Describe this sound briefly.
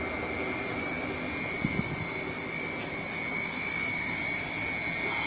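Electric honey extractor running a programmed cycle, spinning the combs.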